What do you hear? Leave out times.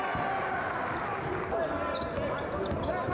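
Basketball game sound: a basketball being dribbled and bounced on the court under a steady mix of crowd and player voices.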